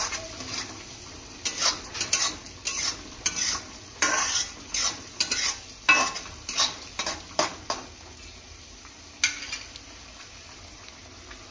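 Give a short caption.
Food sizzling in a pan while a metal spoon stirs and scrapes against it.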